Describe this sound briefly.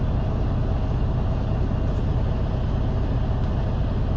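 Freightliner Cascadia's diesel engine idling steadily at low idle, about 600 rpm: the parked regen it is being asked for is not running.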